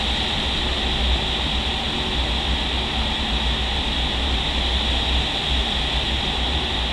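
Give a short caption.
Steady, loud rush of high-speed air through an indoor skydiving wind tunnel, heard from inside the flight chamber, with a deep rumble underneath.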